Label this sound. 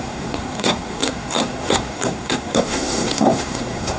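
knife cutting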